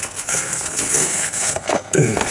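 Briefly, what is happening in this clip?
Cardboard parcel and packaging rustling and crinkling as DVDs are taken out of a delivery box, with a few sharp clicks and taps in between.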